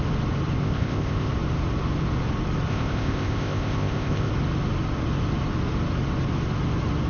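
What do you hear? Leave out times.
Helicopter in flight: the steady, loud drone of its rotor and turbine engine, unchanging throughout.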